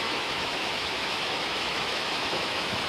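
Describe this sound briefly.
Torrential rain pouring down in a steady, loud rush, driven by strong cyclone winds.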